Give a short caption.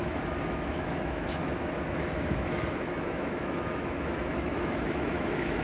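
Heavy diesel engine of a Hulcher Services rerailing crane running at high throttle with a steady whine.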